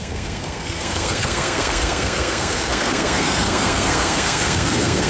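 Small waves breaking and washing up onto a sandy shore: a steady rushing of surf.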